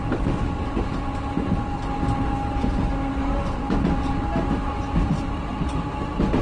Tokyo, Nishiwaseda district, Toden Arakawa Line - ride on the only tram line in tokyo
the tram was an rather old, small car. operated manually with a lever, rolling noisily across the city. conversations of passengers, announcements from the speakers (on all public transport in Japan announcements are made by the driver with a headset, along with the prerecorded massages), creaking and swishes of the car, street noise.